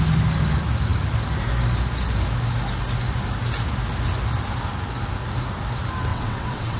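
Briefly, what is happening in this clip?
Night crickets chirping in a continuous high, finely pulsing trill over a low steady hum.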